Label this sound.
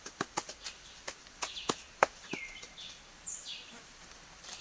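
hands on grass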